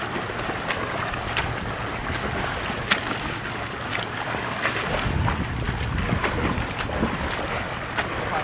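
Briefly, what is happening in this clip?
Swimmers doing freestyle in a pool: arm strokes and kicks churning the water, with a steady wash of noise and many short, sharp splashes.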